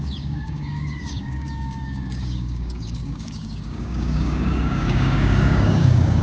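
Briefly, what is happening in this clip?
Street ambience: a low engine hum with short bird chirps.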